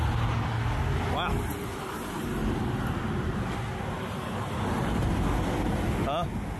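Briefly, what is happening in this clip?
Low, steady motor-vehicle rumble that swells and eases.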